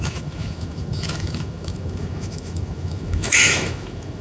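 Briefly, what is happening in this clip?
Sharp florist's snips cutting through woody olive stems.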